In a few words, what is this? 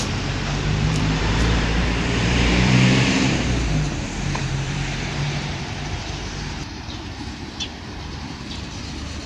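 vehicle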